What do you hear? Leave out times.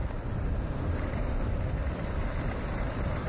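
Yamaha XTZ 250 motorcycle at a steady cruise on a rain-soaked road: a constant rush of wind and tyre spray over its single-cylinder engine running evenly.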